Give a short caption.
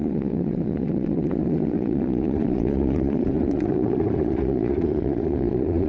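Steady buzzing drone of a guangan, the hummer bow strung across the top of a big Balinese bebean kite, vibrating in a strong wind.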